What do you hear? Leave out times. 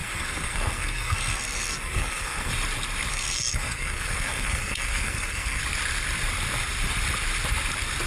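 Wind buffeting the camera microphone over water rushing along the hull of a Hobie Wave catamaran under sail, with a few light knocks.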